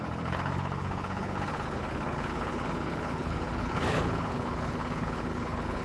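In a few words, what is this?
tractor engine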